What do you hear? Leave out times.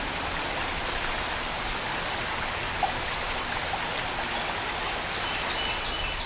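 Creek water running over a shallow riffle: a steady rushing wash.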